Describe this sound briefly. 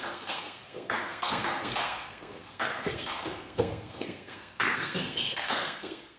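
Table tennis rally.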